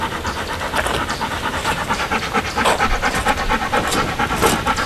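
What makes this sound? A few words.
dog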